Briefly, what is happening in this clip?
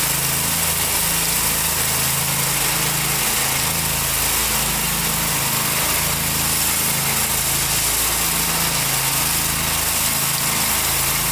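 Engine of a trailer-mounted pressure washer running steadily under load, mixed with the even hiss of a rotary surface cleaner's spinning water jets striking concrete.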